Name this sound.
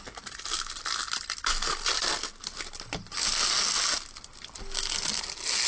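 plastic wrapper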